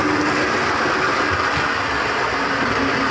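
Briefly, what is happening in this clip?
Model Class 158 diesel multiple unit running on the layout's track: a steady whirring rumble of motor and wheels on rail that swells and fades.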